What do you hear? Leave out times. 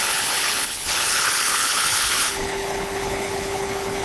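Handheld electric angle grinder grinding a rebar chisel: a steady hissing grind with a faint motor whine, easing off briefly now and then.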